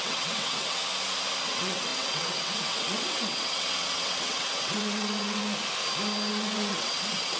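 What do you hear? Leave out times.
Craftsman 2 hp router on a CNC machine running steadily with a high whine as a 1/16-inch tapered ball-nose bit profiles lettering in cedar. Under it, the machine's stepper motors sound as low tones that switch on and off and sweep up and down in pitch as the bit traces curves.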